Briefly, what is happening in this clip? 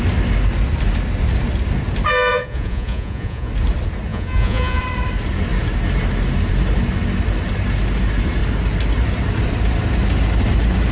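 Bus engine and road noise, a steady low rumble.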